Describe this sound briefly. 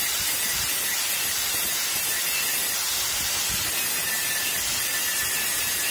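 Handheld angle grinder with an abrasive disc grinding a steel bar into a chisel: a loud, steady hiss of the disc on the metal, with a faint steady whine underneath.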